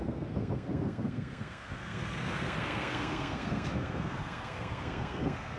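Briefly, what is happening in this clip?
Wind buffeting the microphone, with road traffic.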